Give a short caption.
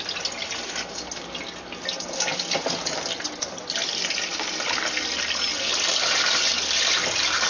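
Tap water pouring and splashing into an aluminium basin of guavas as a hand swishes the fruit to wash them.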